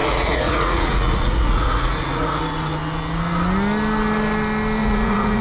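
Homemade quadcopter's electric motors and propellers whirring as it takes off, the pitch stepping up about three and a half seconds in as it climbs and then holding steady.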